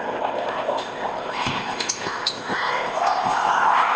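Gym crowd at a basketball game: voices calling and shouting with no clear words, a few short sharp squeaks or clicks near the middle, and the noise swelling towards the end.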